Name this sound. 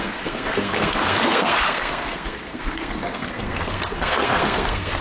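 sea waves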